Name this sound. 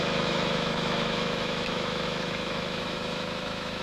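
engine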